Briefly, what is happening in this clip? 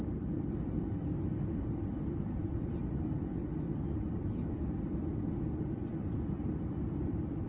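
Cabin noise inside a Boeing 737-800 taxiing: a steady low rumble of its CFM56-7B engines at low power, heard through the fuselage.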